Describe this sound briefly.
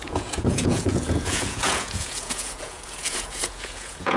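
Paper towel rustling and crinkling as gloved hands wipe grease and dust off a hammer drill, with a few sharper knocks and taps in between.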